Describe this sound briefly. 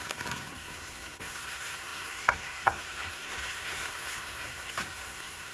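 Ground beef and chopped onion sizzling in oil in an enamelled cast-iron pot while a wooden spatula stirs them.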